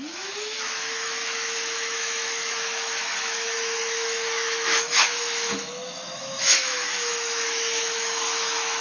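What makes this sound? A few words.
vacuum cleaner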